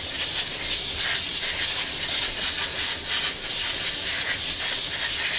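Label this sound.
air blow gun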